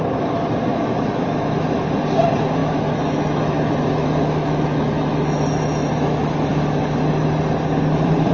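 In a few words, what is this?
truck engine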